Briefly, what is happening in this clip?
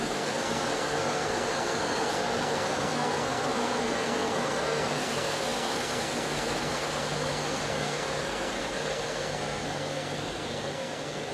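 Air compressor of an EA650 electric locomotive running at standstill, a steady loud hum over dense mechanical noise.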